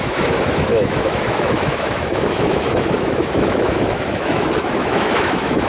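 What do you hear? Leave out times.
Ocean surf washing against rocks, with wind buffeting the microphone.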